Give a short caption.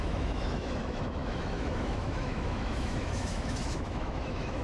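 Double-stack intermodal container cars rolling past close by: a loud, steady rumble of steel wheels on the rails that does not let up.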